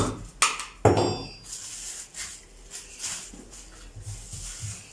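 Metal spoon clinking and scraping against a ceramic bowl of salt, three sharp clicks in the first second. Quieter rubbing and light knocks follow as salt is packed into a fish's gills.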